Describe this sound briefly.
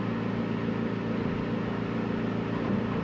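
Steady machine hum, like a running fan motor, with a few faint knocks and taps as pine floor boards are handled in a pickup bed.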